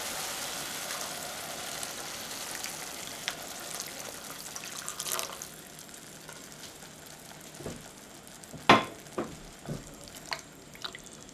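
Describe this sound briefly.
A tin can of pineapple slices being opened and handled, with sharp metal clicks and knocks.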